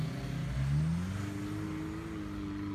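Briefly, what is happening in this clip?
Off-road SUV engine revving hard, the pitch rising and falling as the vehicle claws up out of an icy stream.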